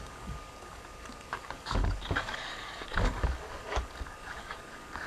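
Handling noise from a hand-held radio-control transmitter being moved into position: a few dull bumps and knocks, the loudest about two seconds in and just after three seconds, with a sharper click near four seconds. A faint steady high-pitched tone runs underneath.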